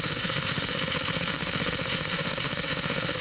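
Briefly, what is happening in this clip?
Small air-cooled single-cylinder engine running steadily, belt-driving a water pump. Its head gasket is leaking at the side of the head, which the owner thinks makes the exhaust note throatier.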